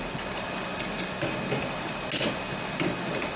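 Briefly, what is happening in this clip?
Side cutters snipping the excess component leads off a soldered circuit board.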